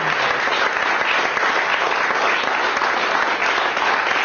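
Audience applauding steadily, a dense, unbroken clapping.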